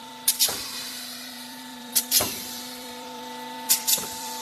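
Hydraulic A-frame frame clamp press running with a steady hum from its hydraulic power unit, while its clamp cylinders are worked, giving three quick double clacks about a second and a half apart.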